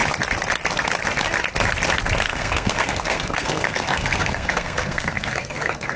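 A large crowd applauding: many hands clapping together in a dense, continuous patter.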